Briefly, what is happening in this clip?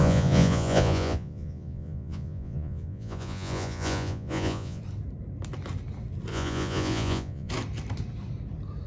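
Packing tape on a cardboard shipping box being slit open with a knife.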